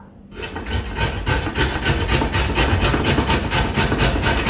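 Raw potato being grated on a metal box grater: quick, even rasping strokes, about four a second, starting about half a second in.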